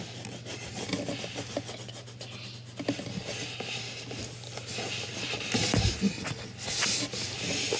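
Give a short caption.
Colored pencil scratching on paper over a clipboard as a patch is shaded in with quick back-and-forth strokes.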